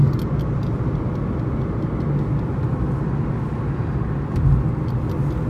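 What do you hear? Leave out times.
Steady in-cabin road noise of a car driving on a wet motorway: a continuous low rumble of tyres and engine, broken by a few dull thumps.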